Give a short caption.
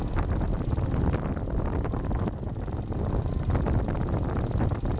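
Quad bike (ATV) engine running.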